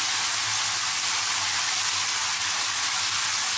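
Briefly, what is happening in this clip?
Handheld shower head spraying a steady stream into a partly filled bathtub, water hissing and splashing as the tub fills.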